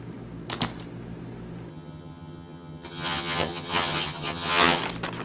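Thin plastic shipping bag crinkling and rustling as a hand rummages inside it, starting about two and a half seconds in, after two light clicks near the start.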